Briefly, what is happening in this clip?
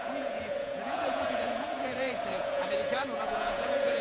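Basketball arena sound during play: a steady crowd din, with the ball bouncing on the hardwood court now and then.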